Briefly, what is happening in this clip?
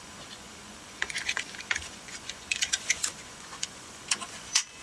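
Light plastic clicking and rattling as a 9 V battery is clipped into a Uni-T UT61E multimeter and the meter is handled.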